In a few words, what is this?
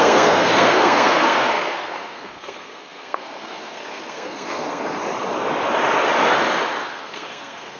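ocean waves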